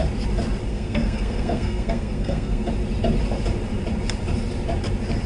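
A steady low rumble of running machinery with a regular tick about two and a half times a second, and a single sharp metallic click about four seconds in.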